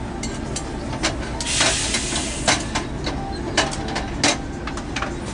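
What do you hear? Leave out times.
Metal clanks of the cast-iron hotteok press covers and tools on the griddle, several sharp knocks.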